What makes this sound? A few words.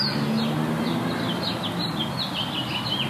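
birds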